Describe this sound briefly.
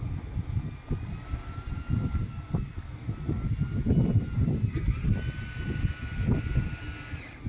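Boat engine running under way, with a faint whine that slowly rises and falls in pitch, over gusty wind on the microphone and the wash of a choppy sea.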